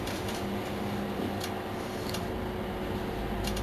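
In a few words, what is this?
bus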